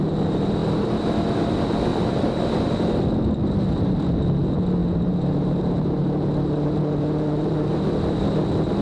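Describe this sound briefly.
Dirt track race car's engine running hard at racing speed, heard from inside the cockpit. Its pitch sags into each turn and climbs again down the straights, with a thin, steady high whine above it.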